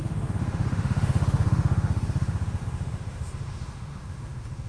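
A motor vehicle engine running with a low, pulsing rumble that grows louder to a peak about one and a half seconds in and then fades away, as of a vehicle passing by.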